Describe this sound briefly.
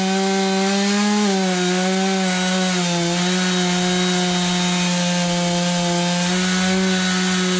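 Stihl MS460 two-stroke chainsaw running at full throttle with a 36-inch bar and ripping chain, cutting lengthwise through a red oak log in an Alaskan chainsaw mill. The engine holds a steady high pitch under load, sagging briefly now and then as the chain bites.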